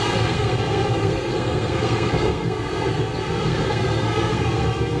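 Fishing boat's diesel engine running steadily under way, a constant drone with the rush of wind and rough sea over it. It cuts in suddenly.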